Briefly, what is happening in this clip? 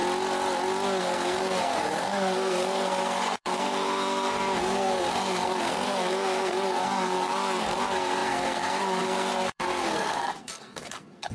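Walk-behind gas lawn mower running steadily while cutting long grass.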